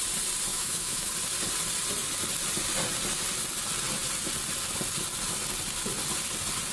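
Spatchcocked chicken and vegetables sizzling on hot grill grates: a steady, even hiss of fat and juices frying.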